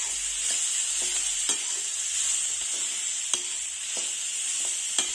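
Spiced vegetables sizzling in oil in a kadhai while a slotted steel spatula stirs them: a steady frying hiss with several light clicks and scrapes of the spatula against the pan.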